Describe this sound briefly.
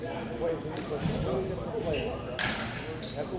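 Hockey stick and puck knocks during rink play under players' voices.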